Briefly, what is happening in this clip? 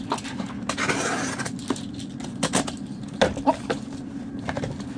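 Yellow box cutter slitting the tape on a cardboard shipping box: short scraping strokes and scattered clicks and taps against the cardboard.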